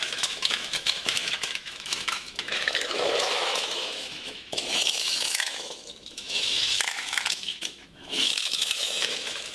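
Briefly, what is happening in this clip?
Die-cast toy cars rolling and clattering across a hard floor.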